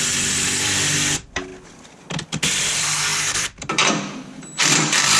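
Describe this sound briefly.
Clinks and knocks of hand work on a steel suspension bracket.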